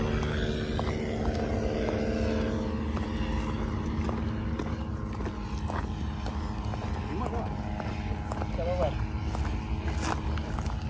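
Footsteps crunching on dry, gravelly dirt over a steady low hum, with a few faint voices.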